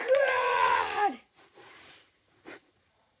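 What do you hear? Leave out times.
A voice making two drawn-out, wordless vocal sounds with gliding pitch.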